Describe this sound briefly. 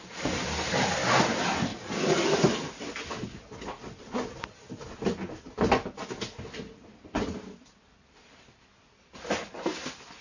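Cardboard box and polystyrene packing being handled while a vacuum cleaner is unpacked: irregular scraping, rustling and sliding with a few sharp knocks.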